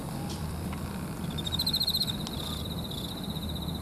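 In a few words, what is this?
animal call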